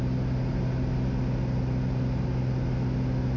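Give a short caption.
Single-engine propeller plane's engine and propeller droning steadily, heard from inside the cabin during takeoff and climb.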